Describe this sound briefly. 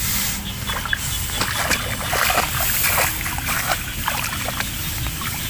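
Rice plants rustling and shallow paddy water splashing and trickling as hands move through them.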